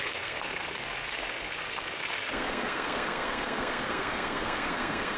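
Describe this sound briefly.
Water trickling in a flooded rice paddy.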